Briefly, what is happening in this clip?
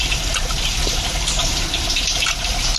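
Running water trickling steadily, with occasional short clicks over it.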